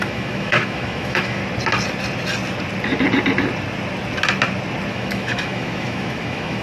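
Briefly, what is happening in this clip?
Handling sounds of a knife cutting through a soft bread loaf on a plate and a slice being pulled apart by hand: a few sharp clicks and a soft rustle over steady room hiss.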